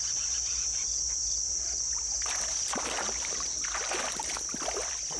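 Water splashing in irregular bursts from about two seconds in: a small hooked bass thrashing at the surface as it is reeled in through shallow water. Under it runs a steady high drone of crickets.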